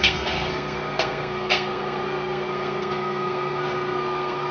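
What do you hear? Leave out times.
Steady mechanical hum with a few light clicks.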